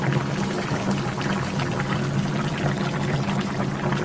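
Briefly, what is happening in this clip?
Bottle gourd and rohu fish curry boiling in a pan: a steady bubbling made of many small pops, over a steady low hum.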